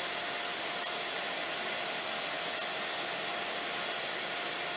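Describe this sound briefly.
Hardinge GX-1000 CNC vertical machining centre's spindle running steadily without cutting: an even airy hiss with a steady whine.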